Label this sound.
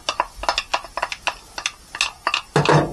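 frying onion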